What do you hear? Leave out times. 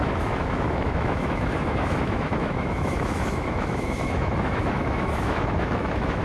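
Electric multiple-unit local train running, heard from an open doorway: steady loud rushing of wind and wheels on rail, with a motor whine that rises slowly in pitch as the train gathers speed.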